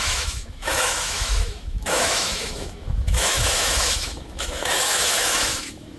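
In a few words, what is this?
trowel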